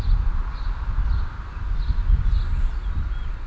Eichethof, Hohenkammer, Germany - Traffic Sound
At the roadside, Traffic Sound